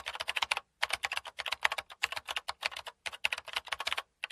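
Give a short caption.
Computer keyboard typing: fast runs of key clicks in about five bursts, separated by brief pauses.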